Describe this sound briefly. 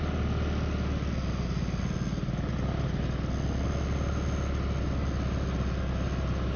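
Grizzly 200cc ATV engine running at a steady pitch while under way.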